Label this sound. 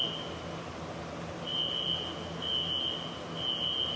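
fire alarm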